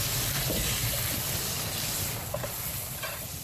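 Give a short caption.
Metal turner scraping hot taco beef mince out of a frying pan into a cast iron pot.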